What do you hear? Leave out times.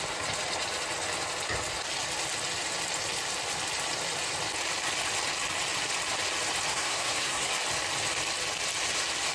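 Diced chicken sizzling in a nonstick frying pan, the sizzle slowly growing louder.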